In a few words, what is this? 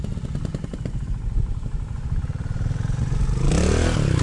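motorcycle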